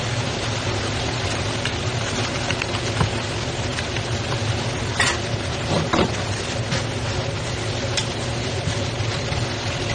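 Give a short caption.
Vegetables and pork sizzling in a granite-coated wok as a wooden spatula stirs them, with a few sharp knocks and scrapes of the spatula against the pan.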